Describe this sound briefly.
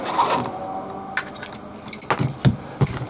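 Small hand screwdriver and fingers working screws and a servo into plastic mounts on a radio-controlled buggy chassis: scattered light clicks and taps at irregular intervals, with a few sharper knocks.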